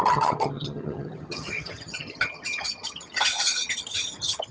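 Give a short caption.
A metal spatula scraping and clanking against a pan as egg fried rice is stir-fried.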